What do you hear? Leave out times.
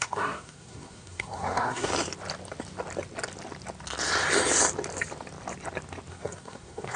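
Close-miked eating of saucy black-bean instant noodles with fried egg: wet chewing and slurping in several bursts, with small mouth clicks between them.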